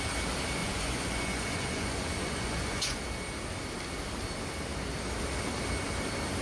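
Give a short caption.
Steady, loud machinery noise of a ship's engine room: a constant low rumble with a faint high whine over it.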